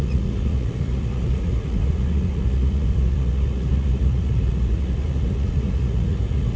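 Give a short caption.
Steady low rumble inside a moving car's cabin: engine hum and road noise from the tyres at cruising speed.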